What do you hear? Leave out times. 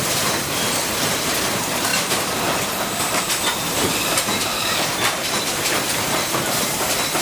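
Factory machinery on a motor stator coil winding and inserting line running, a dense, steady mechanical noise full of small clicks.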